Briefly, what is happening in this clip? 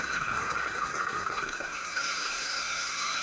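Underwater sound of a scuba dive on a coral reef, heard through a GoPro's waterproof housing: a steady watery hiss with faint scattered crackles.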